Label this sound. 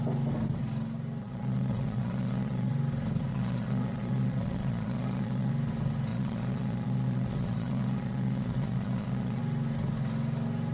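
backhoe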